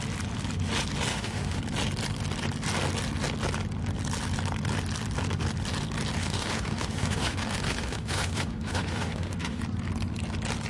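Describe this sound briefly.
A thin clear plastic bag crinkling and rustling without a break as hands rub and squeeze it. A low steady hum runs underneath.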